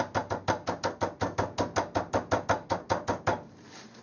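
A hand pounding a zip-top bag of pretzels on a wooden cutting board to crush them: a fast, even run of blows, about seven a second, that stops about three and a half seconds in.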